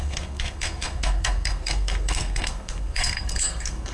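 Ratchet wrench clicking rapidly as the bolts of a BMW N63 camshaft hold-down bracket are unscrewed, with light metallic clinks of the steel tooling.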